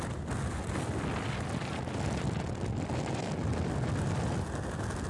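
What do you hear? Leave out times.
Strong wind buffeting the camera's microphone.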